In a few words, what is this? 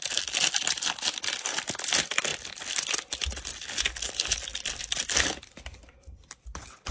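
plastic wrapper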